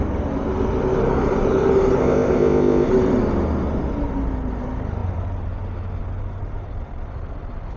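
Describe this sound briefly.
Street traffic.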